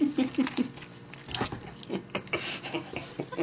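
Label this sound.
laughter, chewing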